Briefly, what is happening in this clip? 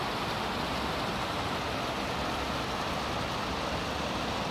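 Fast, shallow mountain river rushing over rocks: a loud, steady, even noise of moving water.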